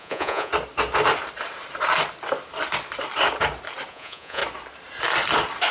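Kitchen knife cutting into a head of red cabbage on a wooden board: a run of short, crisp crunching cuts as the blade goes through the leaves, the loudest about five and a half seconds in.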